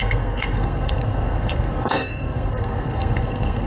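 Light clicks of small metal parts handled while a brass needle screw is turned by hand into a Briggs & Stratton carburetor body. About two seconds in, a sharp metallic clink rings briefly.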